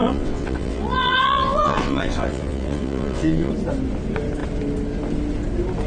Irish Ferries, Ireland - The Sunken Hum Broadcast 279 - Ferry to France - 6 October 2013
Taking the ferry from Rosslare to Cherbourg.